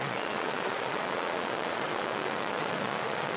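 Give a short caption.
Steady rushing of river water.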